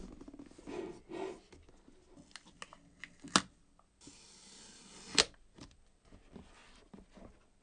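Cardboard packaging being handled: the outer sleeve slid off a rigid box and the inner lid lifted, with rustling and scraping, a sliding rasp from about four seconds in, and two sharp taps, one about three and a half seconds in and a louder one a little after five.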